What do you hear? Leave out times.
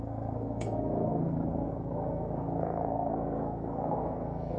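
Helicopter coming in to land, a steady rotor and engine hum with a low rumble.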